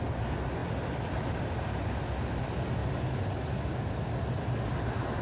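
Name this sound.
ocean surf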